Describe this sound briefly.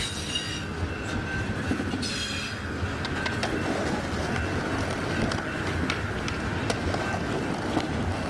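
Double-stack container freight train passing close by.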